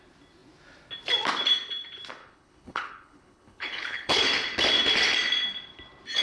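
Loaded Olympic barbell with bumper plates clinking as the lifter handles it. About four seconds in it is dropped onto the lifting platform, landing with a heavy crash, and the plates and collars rattle and ring afterwards.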